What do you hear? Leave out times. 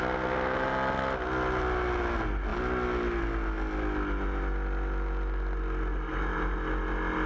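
Sport motorcycle engine running hard at high revs, heard from onboard the bike.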